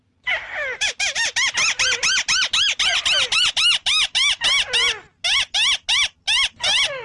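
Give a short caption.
White-browed crake calling: loud runs of quick, repeated chattering notes.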